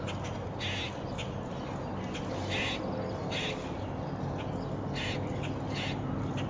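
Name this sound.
animal calls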